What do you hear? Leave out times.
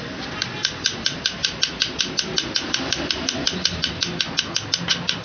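Small hammer tapping quickly and evenly on the metal pins of a wooden knife handle, peening the rivets over, with the knife resting on a steel anvil block.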